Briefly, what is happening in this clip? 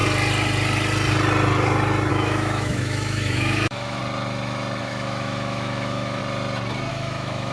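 Kohler Command Pro 9.5 hp single-cylinder engine on a log splitter running steadily after a carburetor cleaning.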